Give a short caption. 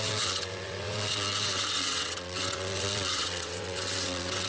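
Backpack brush cutter's small petrol engine running at high revs as its blade cuts through grass and vines.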